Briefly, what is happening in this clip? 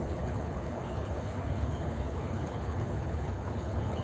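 Steady engine and road noise of a large vehicle heard from inside its cab while driving along a paved highway, with a low rumble and a couple of faint ticks.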